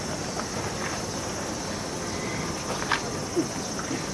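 Steady high-pitched insect drone, with a faint click about three seconds in.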